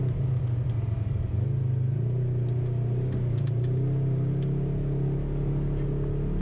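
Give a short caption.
Off-road vehicle engine running steadily as it drives, a low drone that swells a little now and then, with scattered light clicks and rattles.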